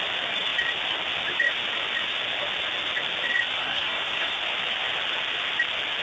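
Heavy rain falling in a steady hiss during a thunderstorm, with a few short high chirps over it.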